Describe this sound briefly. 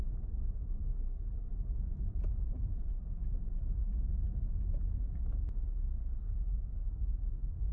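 Street traffic ambience: a steady low rumble.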